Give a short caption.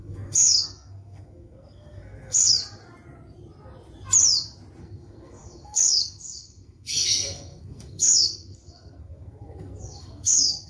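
Female white-eye (pleci) calling.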